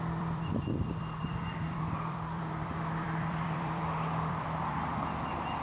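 Steady low mechanical hum of a running motor or engine, with a few soft knocks about half a second in.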